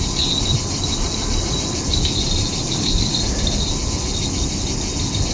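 A steady, high-pitched chorus of insects chirring with a fine, rapid pulse.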